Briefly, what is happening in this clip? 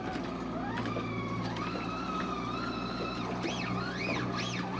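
Boat motor running under throttle.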